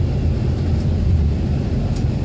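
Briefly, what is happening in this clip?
24-valve Cummins diesel in a Dodge Ram pickup, heard from inside the cab while driving: a steady low engine drone with road noise.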